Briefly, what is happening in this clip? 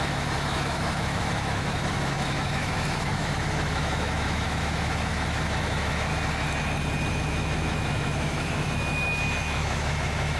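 Heavy diesel truck engine running steadily with a low, even drone.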